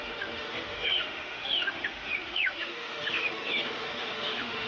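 Three-month-old golden Misri chicks (young desi chickens) peeping: many short, high, falling chirps in quick succession, over a steady hum.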